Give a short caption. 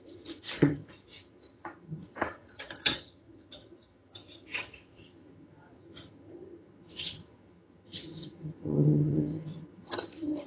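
Scattered light clicks and taps of a metal spoon against the dishes while salt and cumin are sprinkled over raw anchovies on a plate.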